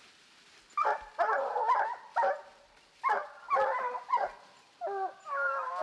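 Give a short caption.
Hunting hounds baying on a bear, in six separate bouts of bawling barks and howls with short pauses between them.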